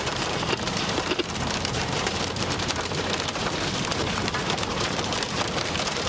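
Hail and heavy rain pelting the roof and windshield of a car, heard from inside the cabin: a dense, steady clatter of countless small impacts.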